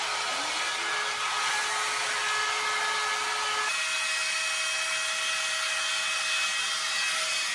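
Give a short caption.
John Frieda Salon Style 1.5-inch hot air brush running.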